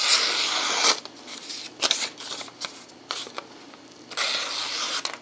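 Freshly sharpened kitchen knife slicing through a paper slip in an edge-sharpness test: two long, faint cuts of about a second each, one at the start and one after about four and a half seconds, with a few small paper crackles between.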